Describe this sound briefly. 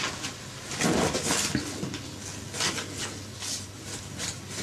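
Turkish Angora kittens scuffling on a quilted bedspread: soft, irregular scratches, rustles and taps of paws and claws on the fabric.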